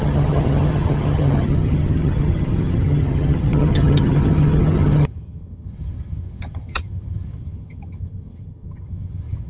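Loud, low rumbling ambience of a parking garage picked up by a handheld phone while walking, then, after an abrupt cut about five and a half seconds in, the much quieter inside of a parked car with a couple of sharp clicks.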